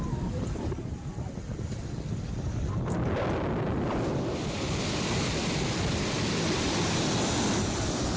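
Wind buffeting the microphone over a boat's low rumble and the rush of water along the hull. From about three and a half seconds in, a louder hissing rush of the foaming wake joins in.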